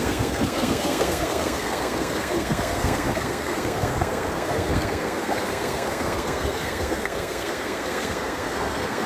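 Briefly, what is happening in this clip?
Floodwater of a swollen river rushing steadily, a continuous even rushing noise.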